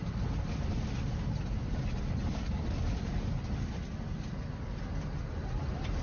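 Steady low drone of a moving truck's engine and road noise, heard from inside the cab.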